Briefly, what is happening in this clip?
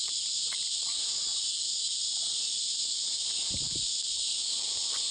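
Cicada calling right at the ear: a loud, steady, high buzz that never lets up, "like standing next to a PA speaker". A few soft low thumps come under it.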